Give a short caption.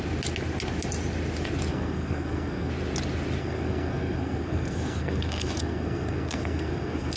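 Steady low hum of a car's cabin with the engine running, with scattered sharp clicks and crinkles as the beef jerky and its plastic wrapper are handled and chewed.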